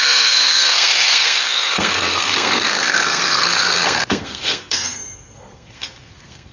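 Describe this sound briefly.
An electric power tool starts suddenly and runs steadily with a high, even motor tone.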